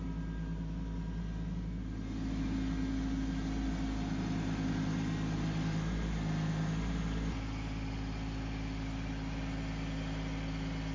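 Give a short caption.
Kubota LX2610 compact tractor's three-cylinder diesel engine running steadily while it grades soil and gravel with a box blade.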